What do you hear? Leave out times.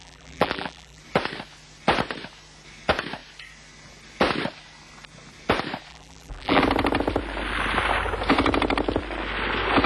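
Gunfire.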